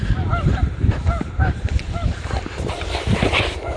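Footsteps crunching over plowed dirt, with a low rumble of wind on the microphone. Over them a distant bird calls a run of about eight short, evenly spaced honking notes in the first two and a half seconds.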